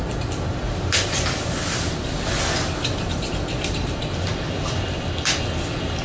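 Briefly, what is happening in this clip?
Grooming scissors snipping the fur around a dog's face.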